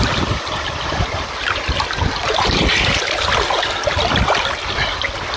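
Pond water splashing and sloshing as hands dig and scoop mud and debris off a submerged culvert grate, with irregular splashes throughout.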